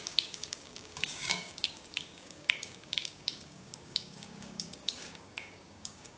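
Curry leaves and green chillies frying in hot coconut oil: a faint sizzle with scattered, irregular sharp pops and crackles.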